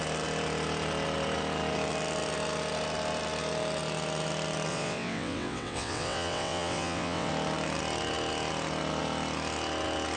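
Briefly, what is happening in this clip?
Small gas engine of a pole hedge trimmer running at high throttle.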